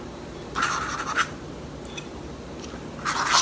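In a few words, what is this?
pen nib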